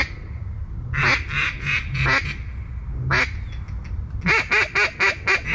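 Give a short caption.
Mallard quacking: loud single quacks, a run of four.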